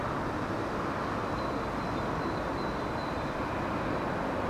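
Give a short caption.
Steady outdoor street ambience: a continuous hum of road traffic.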